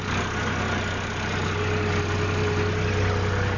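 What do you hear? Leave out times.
Sonalika 42 HP tractor's diesel engine running steadily under load while pulling a nine-tine cultivator in high-range first gear: an even low hum with a faint steady whine above it.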